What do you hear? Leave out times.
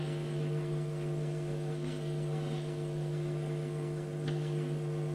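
Steady electrical hum with a stack of even overtones, with a few faint clicks.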